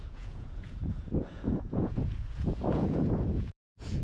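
Wind buffeting the camera microphone: a steady low rumble with irregular louder gusts. The sound cuts out completely for a moment just before the end.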